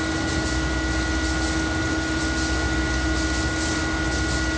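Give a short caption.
Ribbon blender (powder mixer) running empty on its electric motor drive.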